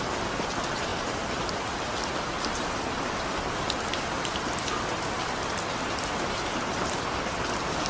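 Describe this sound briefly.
A steady hiss like light rain, with many small scattered crackles and clicks.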